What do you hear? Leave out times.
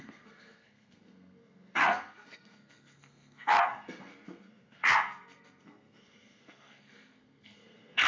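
Boston terrier barking in play at a big exercise ball.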